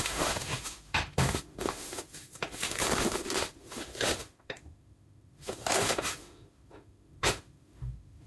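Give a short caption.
Paper mailer envelope being torn open and crinkled by hand, with rustling stretches and a lighter's cardboard box being handled. Several sharp clicks or knocks fall among the rustling.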